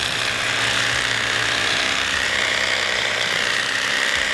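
Electric fillet knife running steadily as its reciprocating blades slice open a bluegill's belly, a constant motor buzz with a high whine that wavers slightly in pitch as it cuts.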